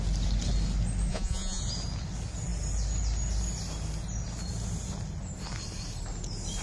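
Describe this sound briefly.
Small songbirds singing short, high, thin phrases, several of them falling in pitch, over a steady low rumble. Soft footsteps on a forest floor covered in conifer needles.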